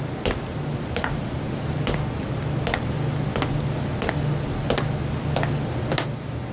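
Slow, measured footsteps on a hard floor, about ten steps, each a sharp click, over a low steady hum.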